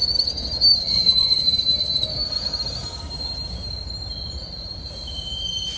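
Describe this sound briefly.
Steel wheels of MBTA commuter rail coaches squealing as the train rolls along the curved platform track.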